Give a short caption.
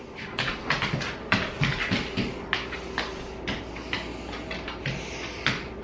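Dog moving about close by on a hard kitchen floor: a rapid, irregular run of small clicks and taps.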